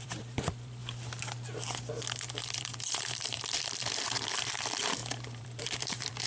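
Foil wrapper of a 2015-16 Upper Deck Series 2 hockey card pack crinkling and tearing as it is pulled open, after a few light clicks of cards being handled. The crackle is dense from about two seconds in to about five seconds, stops briefly, then comes back near the end.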